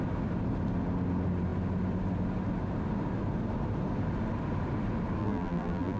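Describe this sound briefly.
Steady engine and tyre-on-road noise heard inside a moving Opel Astra coupé cabin.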